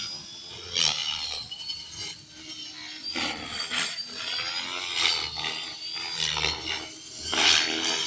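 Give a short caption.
Align T-Rex 550L electric RC helicopter in flight: motor and gear whine over the chop of the rotor blades, the pitch gliding up and down as it swoops about.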